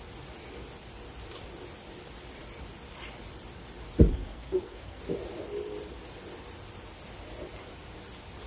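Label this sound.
cricket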